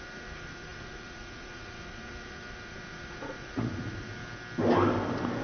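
Victor 24120G engine lathe, with its 15 HP main motor, running with a steady hum of several tones. About three and a half seconds in there is a click, and after it the low part of the hum grows fuller.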